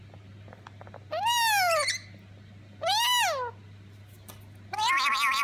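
Black-capped lorikeet giving three meow-like calls in imitation of a cat, each rising and then falling in pitch; the third, near the end, is longer and rougher.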